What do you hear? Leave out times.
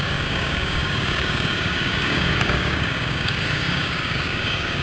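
Honda dirt bike engines running as a group of trail bikes rides off over gravel, with crunching from the stones.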